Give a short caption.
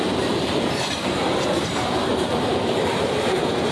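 Freight train of covered hopper cars rolling past close by: a steady rumble and clatter of steel wheels on the rails.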